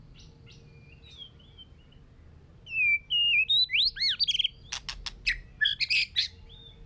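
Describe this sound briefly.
White-rumped shama singing in loud bursts of varied, quickly rising and falling whistled phrases, mixed with sharp rapid clicking notes, with short pauses between the bursts.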